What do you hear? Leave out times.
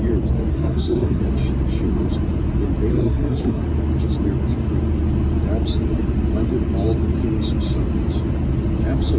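Steady road and engine rumble inside a car cruising on a highway, with a voice speaking faintly under the noise throughout.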